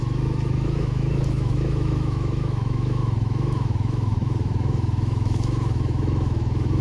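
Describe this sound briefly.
Motorcycle engine running steadily under way on a rough dirt track, with a few brief clicks.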